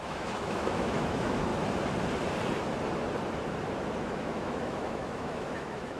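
Sea surf at the shore: a steady rush of breaking waves that swells about a second in and slowly eases after a few seconds.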